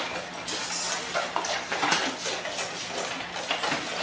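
Dogs eating from stainless steel bowls set on a wooden bench: an irregular run of clinks, clatters and scrapes as their muzzles and food knock against the metal bowls.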